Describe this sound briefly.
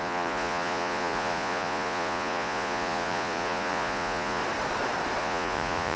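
Fast mountain river rushing through whitewater rapids close by: a steady, unbroken rush of water.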